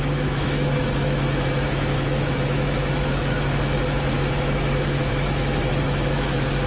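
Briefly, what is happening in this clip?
New Holland T4.75 tractor's diesel engine running steadily, heard from inside the cab, with a steady whine over the drone.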